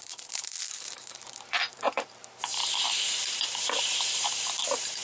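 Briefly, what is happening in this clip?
Metal knife and utensils clicking and scraping on an electric waffle iron's non-stick plates, with two long stretches of sizzling hiss from the hot iron cooking waffle batter. A steady low hum runs under much of it, and one sharp knock stands out near the three-quarter mark.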